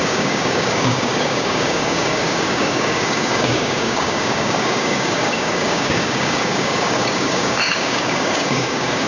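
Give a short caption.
Sparkling-wine disgorging line running: a steady mechanical hiss and clatter of conveyors and machinery.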